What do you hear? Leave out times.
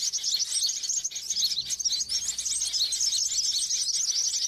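Sunbirds chirping and twittering in a dense, continuous stream of rapid high-pitched notes.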